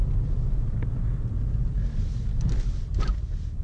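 Low, steady rumble of a car driving on a rough, potholed road, with a few light knocks.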